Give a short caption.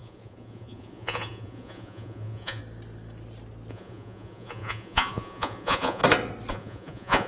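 Scattered metal clinks and clicks as a steel bolt with a washer is fed through a shock absorber's lower mounting eye and the suspension knuckle.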